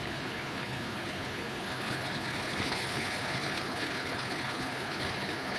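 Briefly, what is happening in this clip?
Pork ribs, vegetables, peas and two eggs sizzling steadily on a hot flat griddle plate.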